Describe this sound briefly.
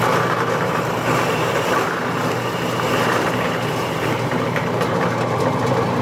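Drill press motor running steadily while its bit bores a series of holes into a wooden workpiece, the cutting noise coming and going over the steady motor hum as each hole is drilled.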